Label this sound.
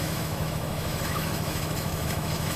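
bird feathers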